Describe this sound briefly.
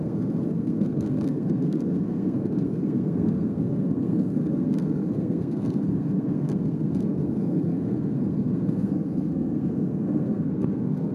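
Cabin noise of an Airbus A330 rolling on the ground: the steady low rumble of the jet engines and wheels on the runway, even in level.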